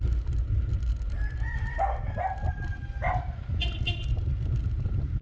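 Wind buffeting a bike-mounted action camera's microphone, with rattles and clicks from mountain bikes rolling over a rough dirt lane. A rooster crows about one and a half seconds in, with a shorter high call about a second later.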